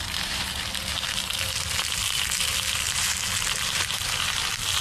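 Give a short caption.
Propane burner running steadily under a cast iron skillet, with the chicken in it sizzling and crackling. Aluminum foil crinkles as it is lifted off with tongs.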